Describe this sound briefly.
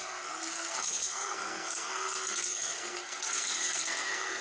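Remote-control Monster Jam Grave Digger toy truck driving across a tiled kitchen floor: its electric motor whines as it speeds up and slows, its wheels rattle on the tile, and there are sharp knocks now and then as it bumps into things.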